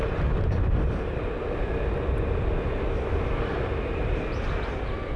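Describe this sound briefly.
A vehicle travelling along a road.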